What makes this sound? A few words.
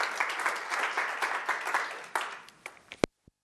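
applause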